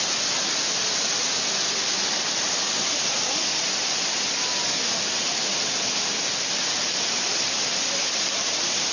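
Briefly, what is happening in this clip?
Waterfall pouring down basalt columns and splashing onto the rocks below: a steady rush of falling water.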